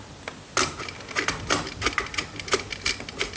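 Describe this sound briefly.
Irregular small clicks and taps of wire and a screwdriver being worked into the screw terminals of a plastic modular switch board.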